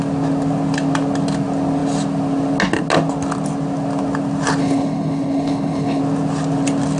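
Small clicks and rustles of scissors and cardboard being handled, with two sharp clacks close together about three seconds in as the metal scissors are set down on the wooden table, over a steady low hum.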